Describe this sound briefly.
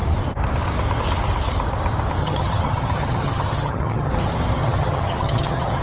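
Aerosol spray can hissing in long strokes as paint is sprayed on, the hiss breaking off briefly several times between strokes, over a steady low rumble.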